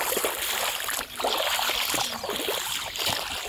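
Shallow water and mud splashing and sloshing irregularly as a person wades through a flooded rice paddy.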